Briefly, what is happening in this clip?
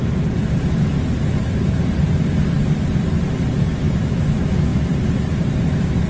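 Air conditioner running with a steady low rumble of blowing air that does not change.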